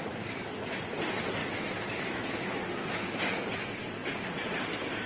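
Intermodal freight train cars carrying highway trailers rolling past at close range: a steady noise of steel wheels running on the rails.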